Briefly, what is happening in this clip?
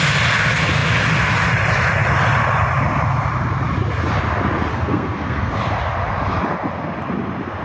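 Airbus A321 jet engines.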